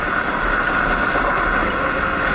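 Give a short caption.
Sur-Ron X Light Bee electric dirt bike riding on a loose dirt road: a steady whine from the electric motor and chain drive over tyre and wind noise.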